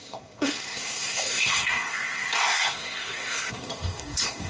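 A spatula stirs and scrapes mushroom and pea masala in a metal kadai, over a steady hiss of cooking. There is a sharp clink about half a second in and another near the end.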